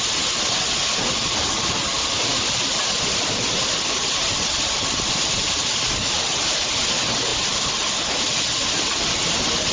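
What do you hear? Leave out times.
Loud, steady hiss with no distinct events or rhythm, unchanged even where the picture cuts between scenes, with a faint steady tone underneath.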